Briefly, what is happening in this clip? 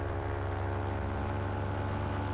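Paramotor engine and propeller running steadily in flight, heard close from the pilot's harness.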